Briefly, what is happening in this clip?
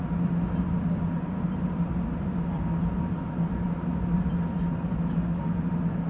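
Sapporo Municipal Subway Tōzai Line 8000-series rubber-tyred train running at a steady speed, heard from inside the car. There is a steady low rumble with a faint constant whine above it.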